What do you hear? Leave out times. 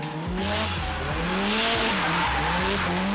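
Drift car engine revving up and down over and over as the throttle is worked mid-slide, with tyres screeching and skidding.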